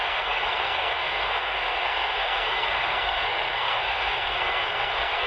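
Shortwave radio receiver in single-sideband mode on the 20-metre amateur band, giving a steady static hiss with no voice coming through. It drops out for a moment near the end.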